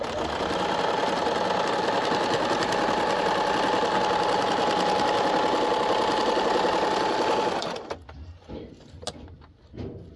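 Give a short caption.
Small portable electric sewing machine stitching in runs.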